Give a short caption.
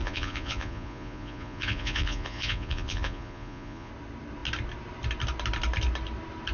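Typing on a BM43 40% mechanical keyboard fitted with Ms Piggy switches: fast runs of keystrokes, broken by a few short pauses.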